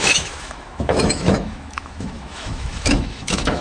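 Plastic rubbish bags rustling and crinkling as they are handled and shifted, in a few short bursts.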